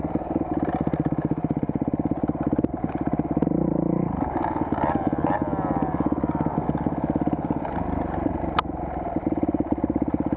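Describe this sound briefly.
Enduro motorcycle engine running steadily, its revs rising and falling a few times as the throttle is worked.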